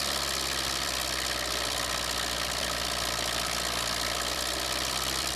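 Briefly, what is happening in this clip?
Belarus 510 tractor's diesel engine running loud and steady as it hauls a loaded sugarcane trailer, its pitch rising and falling a little a few times as the load and revs change.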